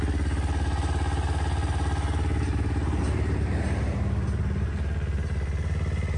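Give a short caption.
Kawasaki Ninja 250R's parallel-twin engine idling steadily through an aftermarket slip-on silencer.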